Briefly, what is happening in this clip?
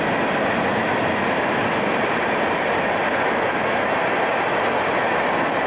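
A freight train of empty steel ore-hopper cars (ore jimmies) rolling past, with a loud, steady noise of wheels on rail and thin squealing tones from the wheels.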